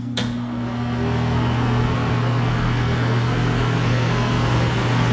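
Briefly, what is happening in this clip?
Several clicks.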